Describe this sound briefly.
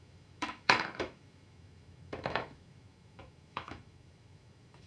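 Plywood boards and smaller plywood pieces set down one after another on a wooden workbench and onto each other: a string of short wooden knocks.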